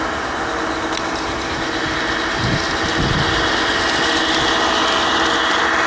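Large-scale model diesel locomotive hauling a string of wagons along garden track, its wheels and motor running and growing steadily louder as it approaches. There is a sharp click about half a second in and a couple of low thumps about two and a half seconds in.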